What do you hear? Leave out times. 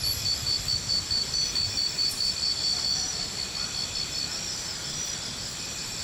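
Insects chirring in a steady high-pitched chorus that pulses in a fast, even rhythm, with a few low rumbles and light clicks now and then.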